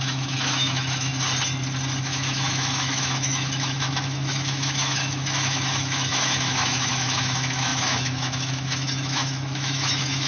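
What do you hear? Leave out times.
New Holland TT50B tractor running steadily under load while driving a PTO flail mulcher that shreds pruned vine canes. A constant low engine hum sits under a dense rushing noise from the mulcher's spinning rotor and the chopped canes.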